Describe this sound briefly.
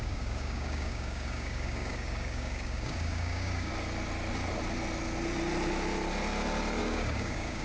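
BMW F850GS's parallel-twin engine running steadily as the motorcycle rides along a dirt track.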